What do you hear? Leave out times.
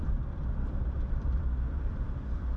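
Car engine and tyre noise heard from inside the cabin while driving: a steady low rumble.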